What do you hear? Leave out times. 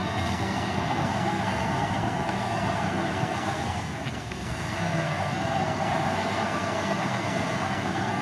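Diesel engine of heavy earthmoving machinery running steadily at work.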